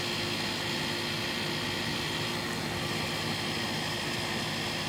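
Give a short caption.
Steady hum of a running machine, holding several constant tones.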